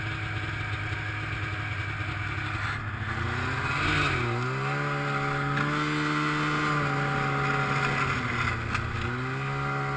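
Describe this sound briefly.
Snowmobile engine running while riding, over a steady hiss.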